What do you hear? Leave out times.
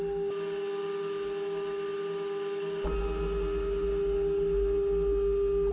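Milo V1.5 desktop CNC mill's spindle spinning at 24,000 RPM with a steady whine.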